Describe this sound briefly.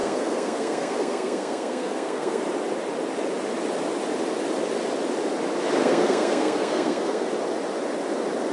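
Atlantic surf breaking on a sandy beach: a steady wash of waves, with louder surges several times as waves break close to the shore.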